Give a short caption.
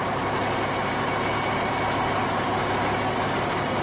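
Cummins 8.3-litre inline-six diesel engine running steadily at low speed.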